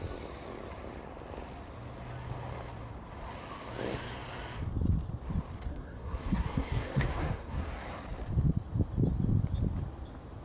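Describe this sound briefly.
A 1:10 scale motor-on-axle RC rock crawler climbing a loose dirt and stone slope: a steady electric whir with crunching and scrabbling from the tyres, louder in several stretches. Gusts of wind rumble on the microphone.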